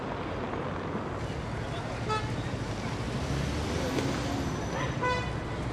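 City street traffic noise with a steady low rumble. A car horn gives two short toots, about two seconds in and again near the end.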